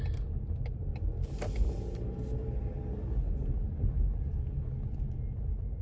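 Car on the move, heard from inside: a steady low rumble of wind and road noise, with wind buffeting the microphone. A few light knocks and a short hiss about one and a half seconds in.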